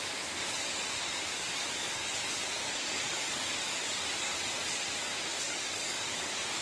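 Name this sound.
rain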